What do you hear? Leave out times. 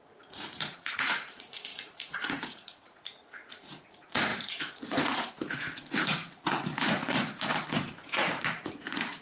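Clear plastic wrapping and tape being pulled and peeled off a cardboard parcel by hand: irregular crinkling and crackling, with several longer tearing rasps.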